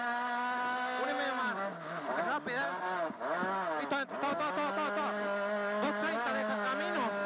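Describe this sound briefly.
Rally car engine heard from inside the cabin while driven hard on a gravel stage. It is held at steady high revs for long stretches, and the revs drop and climb again several times as the driver lifts and changes gear for corners.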